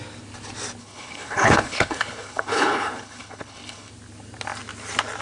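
Plastic handling noises from a Shark Navigator NV201 vacuum's floor nozzle being turned over by hand: one knock about one and a half seconds in, then a few light clicks and a rustle, over a faint low hum.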